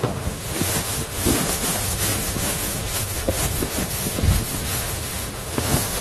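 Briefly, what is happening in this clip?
A sponge wiping across a chalkboard in repeated faint strokes.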